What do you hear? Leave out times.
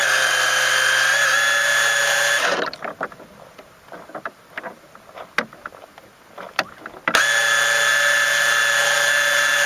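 A radio-controlled mini boat's motor running with a steady whine, heard from on board the hull.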